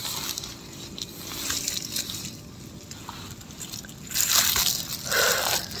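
Nylon sleeping bag rustling and crinkling as a person settles into it in a tent, with louder spells of rustling about four and a half and five and a half seconds in.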